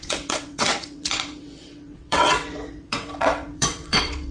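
A metal spoon scraping and tapping against a wire-mesh strainer over a glass bowl as tamarind pulp is pressed through, in a quick run of clicks, then a few separate clinks of the spoon against the glass bowl about halfway through and near the end.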